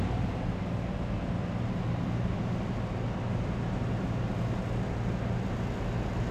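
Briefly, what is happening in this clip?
Vintage window air conditioner running: a steady low compressor hum under the rush of the fan.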